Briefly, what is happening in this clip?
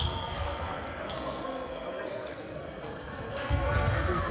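Live basketball game sounds in a gym: a basketball bouncing on the hardwood floor in repeated short knocks, with players' voices calling out on the court.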